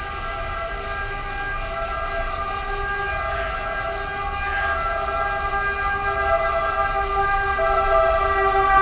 (binaural recording)
crickets make some serious sounds in Rome. As if they were rubbing two coarse metal files against each other. The closest one gets silent for a while, making room for roaring motorbikes, street noise and an approaching ambulance.
31 August, 10:27